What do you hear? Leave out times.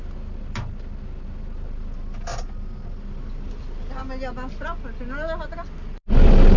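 Tour minibus engine running at low speed, heard as a steady low hum inside the cabin, with a few light clicks and faint voices.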